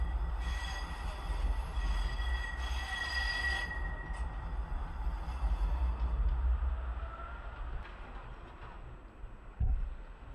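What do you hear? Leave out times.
Škoda 15T low-floor tram rolling past on a curve.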